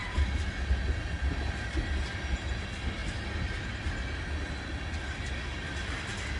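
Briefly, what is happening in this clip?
Freight train of tank cars rolling past: a steady low rumble of steel wheels on rail.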